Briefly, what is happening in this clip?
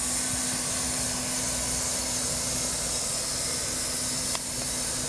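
Hand-held hot-air plastic welder blowing a steady hiss of hot air while heat-welding a TPO roofing membrane overlay, with a faint low hum from its blower.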